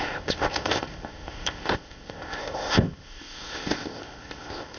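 Handling noise from a handheld camera being moved about inside a car: light clicks and rubbing, with a sharp knock about three seconds in as the loudest sound, over a steady low hum.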